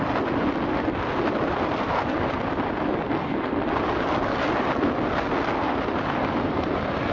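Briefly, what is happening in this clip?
Boeing 737-800's twin CFM56 turbofan engines at take-off thrust during the take-off roll: a steady, even jet engine rush that holds its level throughout.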